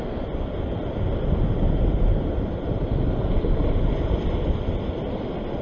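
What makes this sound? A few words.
wind and surf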